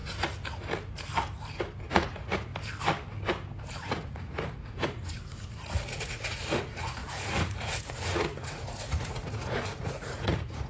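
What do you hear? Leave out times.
Close-up chewing of a lump of frosty packed ice: a steady run of crisp crunches and crackles.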